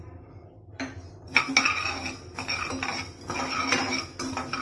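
A spatula stirring and scraping coriander seeds around a dry, hot kadai as they are dry-roasted. The pan rings with each stroke, in quick repeated strokes that start about one and a half seconds in.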